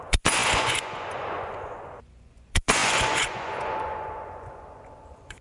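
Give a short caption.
Six shots from a Marlin 1894 CST .357 lever-action rifle.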